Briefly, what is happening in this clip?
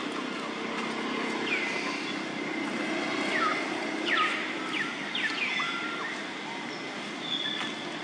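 Outdoor ambience.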